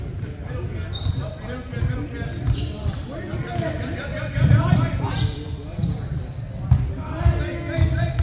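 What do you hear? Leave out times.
Basketball bouncing on a hardwood gym floor during play, with shouting voices of players and spectators echoing in the hall.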